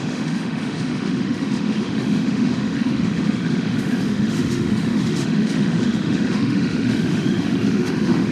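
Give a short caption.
Freight cars of a long train rolling past.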